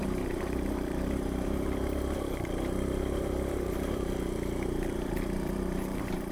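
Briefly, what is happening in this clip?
Single-cylinder four-stroke dual-sport motorcycle engine running steadily as the bike rides along a trail, with the engine note shifting briefly a couple of times as the throttle changes.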